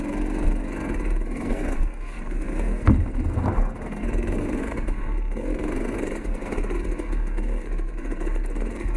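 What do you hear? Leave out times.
Dirt bike engine revving up and down as the bike pulls away and rides a rough trail.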